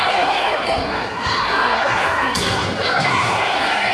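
Volleyball rally in a gym: several voices calling out over one another, with thuds of the ball being struck and bouncing, echoing in the hall.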